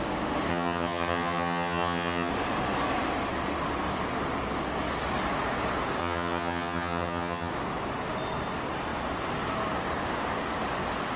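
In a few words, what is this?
traffic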